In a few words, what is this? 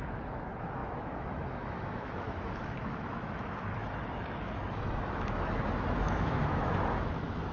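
traffic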